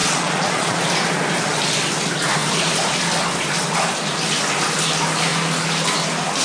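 Water running and splashing steadily while a wet dog is being washed by hand, with a few brief splashes over the steady hiss.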